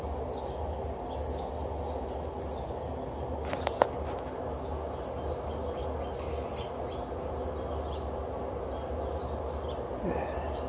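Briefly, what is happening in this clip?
Outdoor ambience.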